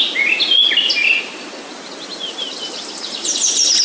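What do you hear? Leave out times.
Small birds singing and chirping: many short, high twitters and trills that overlap one another.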